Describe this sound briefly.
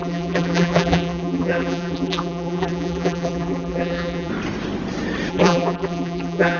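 Rolling pizza cutter wheel cutting through a pizza on a countertop, with scattered sharp clicks and knocks of the blade.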